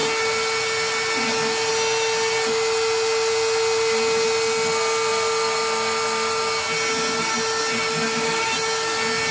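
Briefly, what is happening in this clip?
CNC router spindle running with a steady high whine as its bit carves script lettering into an end-grain wooden butcher block.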